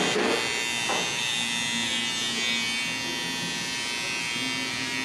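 Cordless electric hair trimmer buzzing steadily as it cuts hair at the back of a man's head and neckline.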